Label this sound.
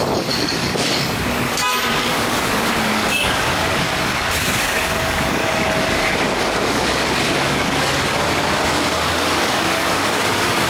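traffic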